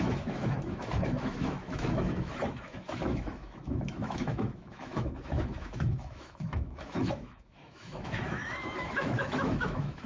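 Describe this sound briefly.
A dog thrashing and rolling in a bathtub of bubbly water, splashing in repeated irregular bursts.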